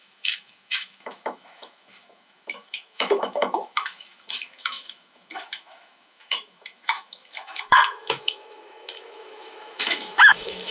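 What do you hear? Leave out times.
Kitchen prep sounds.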